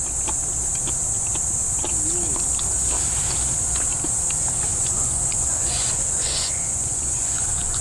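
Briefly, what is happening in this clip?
A steady chorus of insects chirring high in pitch, with scattered light clicks of a metal spoon against a small metal camping pot.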